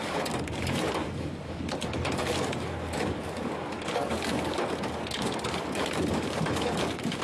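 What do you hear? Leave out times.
Hail and heavy rain pounding on a truck's roof and windshield, heard from inside the cab.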